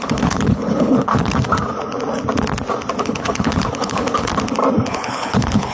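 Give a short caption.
Irregular clicks, knocks and rustling close to the microphone as a steam iron and clothes are handled on an ironing board.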